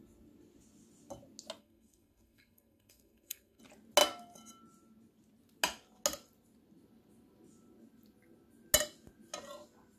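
Metal spoon clinking against a ceramic bowl while eating poached eggs: about eight separate sharp clinks, the loudest about four seconds in, with a brief ring, and again near nine seconds.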